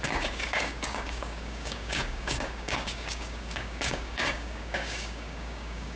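A deck of tarot cards being shuffled by hand: an irregular run of short, crisp card snaps and slaps, thinning out near the end.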